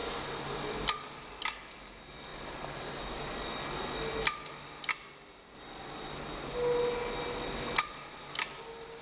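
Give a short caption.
A small benchtop stick-label machine running.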